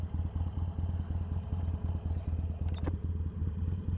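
Harley-Davidson Sportster Iron 883's air-cooled 883 cc V-twin idling at a stop with a steady pulsing beat. A short click comes about two and a half seconds in.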